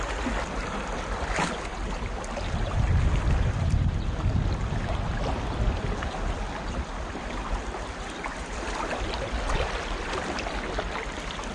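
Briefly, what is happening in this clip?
Small waves lapping and trickling among the shoreline rocks on a calm sea, a steady watery hiss.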